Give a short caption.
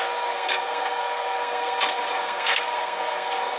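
A small electric kitchen-appliance motor running steadily with a constant whine, broken by short high squeaks several times.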